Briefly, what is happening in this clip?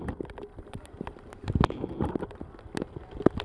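Scattered applause: many irregular, sharp hand claps at uneven spacing.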